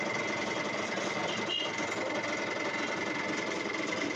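Steady machine hum with a constant high whine, broken by one brief sharp high-pitched sound a little under two seconds in.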